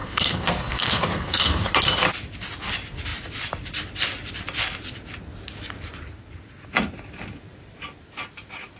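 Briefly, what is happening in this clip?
A ratchet and socket working the steering-stem nut on a motorcycle's fork yoke: two runs of sharp, ringing metal clicks.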